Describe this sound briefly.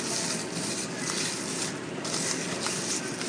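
A thin plastic shopping-bag strip crinkling and rustling continuously as it is handled and wound by hand into a ball of plastic yarn (plarn).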